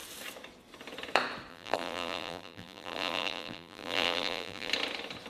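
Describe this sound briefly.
Aerosol chain lube hissing onto an ATV drive chain in long sprays with short breaks.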